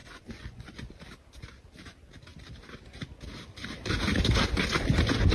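Footsteps crunching and rustling through dry leaf litter and twigs on a woodland floor, faint at first and louder from about four seconds in.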